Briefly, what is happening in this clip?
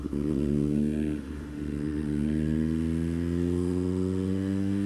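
Suzuki GSX-R motorcycle engine under way.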